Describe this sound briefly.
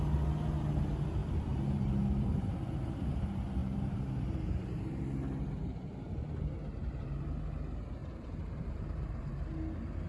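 JCB backhoe loader's diesel engine working hard while digging and loading mud, its pitch rising and falling as it revs up and down.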